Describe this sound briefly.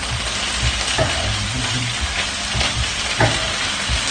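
Cod fillets sizzling steadily in olive oil in a frying pan.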